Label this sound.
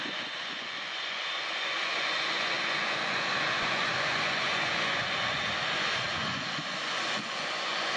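jet engine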